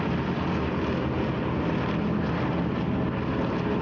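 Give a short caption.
A formation of four Yakovlev propeller aircraft flying overhead, their radial piston engines droning steadily and evenly.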